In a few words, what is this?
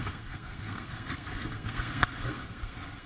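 clothing rustle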